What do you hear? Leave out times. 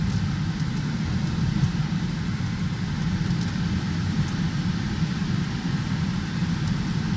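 Steady rumble of air rushing around a glider's cockpit canopy while it is towed aloft behind a tow plane.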